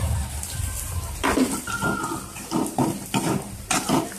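Perforated metal ladle stirring and scraping shellfish frying in a steel kadhai, knocking against the pan, loudest about one and a half seconds in and again near the end, over a faint sizzle.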